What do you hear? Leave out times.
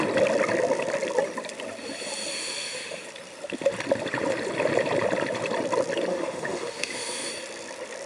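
A scuba diver's regulator breathing underwater.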